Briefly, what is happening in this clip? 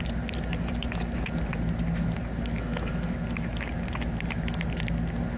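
Cats chewing and licking raw turkey giblets.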